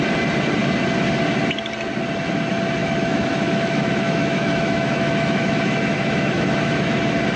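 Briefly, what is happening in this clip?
2012 Subaru WRX STI's turbocharged 2.5-litre flat-four running steadily on a chassis dyno.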